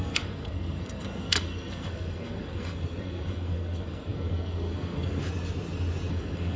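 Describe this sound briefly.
Royal Enfield Bullet 350's single-cylinder engine idling steadily.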